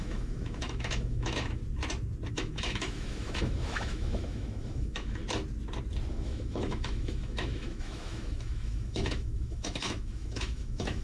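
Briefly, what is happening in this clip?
Small metal clicks and taps as a part is handled and fitted into a steel three-jaw chuck.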